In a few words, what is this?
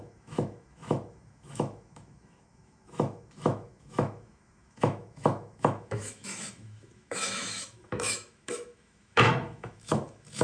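kitchen knife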